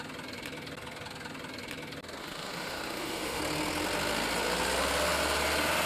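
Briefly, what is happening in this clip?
Truck engine running steadily.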